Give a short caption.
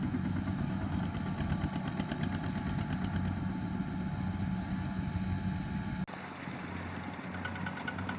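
Single-cylinder diesel engine of a Kubota RT155 two-wheel walking tractor running steadily under load as it pulls a trailer of rice sacks.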